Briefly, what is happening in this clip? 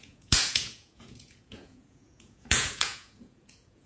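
Scissors snipping through a thin plastic cup, giving sharp snaps and cracks at irregular moments, about a dozen loud ones among smaller clicks and rustles of the plastic being handled.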